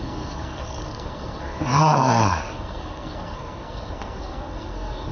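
A man's voice: one short groan-like exhale that falls in pitch, about one and a half seconds in, over a steady outdoor background hiss.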